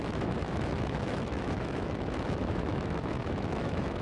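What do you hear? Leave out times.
Motorcycle riding at highway speed: a steady rush of wind buffeting an arm-mounted camera's microphone, with the bike's engine and road noise running underneath.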